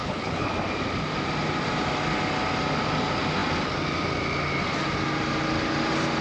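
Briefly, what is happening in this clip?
Royal Enfield Interceptor 650's parallel-twin engine running while riding, under steady wind and road noise.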